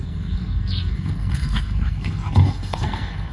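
Nine-week-old Bolonka puppies play-fighting, making small vocal sounds and a brief high squeak; the loudest is a short low sound about two and a half seconds in.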